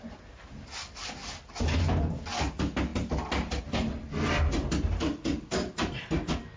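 Quick, irregular scraping and rubbing strokes against a hard surface, beginning with a heavy thud about one and a half seconds in and thinning out near the end.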